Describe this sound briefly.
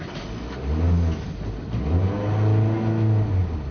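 Boat engine being started on a cold morning.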